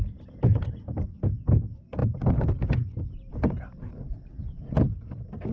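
Plastic fishing kayak knocking and bumping against a wooden dock: a string of irregular knocks and thumps, a couple a second, with a louder knock about four and a half seconds in.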